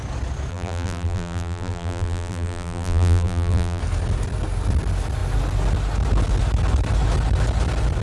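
Volkswagen truck heard from inside the cab, driving from broken asphalt onto a dirt road: a steady engine drone with low tyre and road rumble and small rattles, getting louder about two and a half seconds in. A faint high whine rises slowly in pitch throughout.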